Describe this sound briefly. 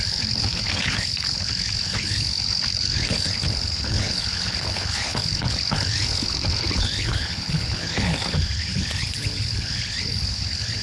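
Steady, high-pitched chorus of insects, crickets or similar, shrilling without a break. A few short clicks and knocks come over it.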